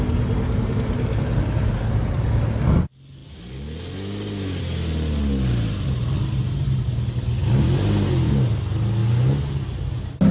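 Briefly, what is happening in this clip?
Sports car engines revving and accelerating in several short clips cut together, starting with a Nissan GT-R pulling away.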